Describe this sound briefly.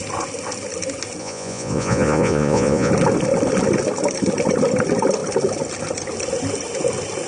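Scuba regulator breathing underwater.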